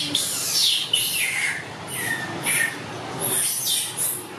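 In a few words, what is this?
monkey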